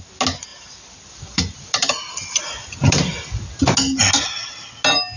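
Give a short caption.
Steel tire irons clinking and scraping against a motorcycle wheel rim as the tire bead is levered over it by hand: irregular sharp metal clicks, some ringing briefly.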